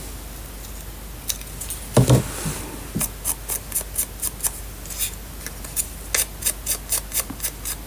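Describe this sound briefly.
Small scissors snipping paper, many short quick snips in runs.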